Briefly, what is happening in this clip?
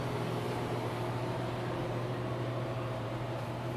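A steady low mechanical hum.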